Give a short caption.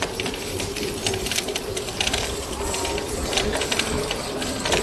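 Riding bicycle heard up close: a steady mechanical hum with irregular rapid ticking and clicking from the bike's moving parts, over a constant low rumble.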